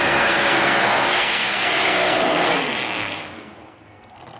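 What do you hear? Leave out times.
Engine of a supercharged doorslammer drag car running at high revs through a burnout, its pitch rising and falling.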